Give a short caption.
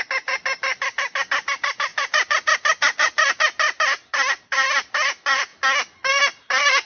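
Female red junglefowl calling: a short call.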